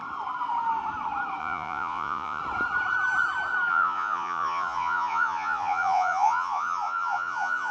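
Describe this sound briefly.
Fire trucks' sirens sounding as they respond under lights and sirens.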